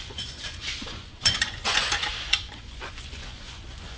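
A steel wrench clinking on the hex nut and washer of a wedge anchor as the nut is tightened down against a board: a few sharp metallic clinks over the first two and a half seconds, the loudest about one and a half seconds in. Tightening the nut pulls the anchor's wedge up into its sleeve, expanding it in the concrete.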